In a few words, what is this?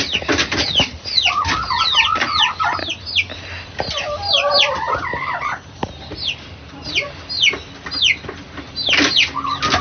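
chicken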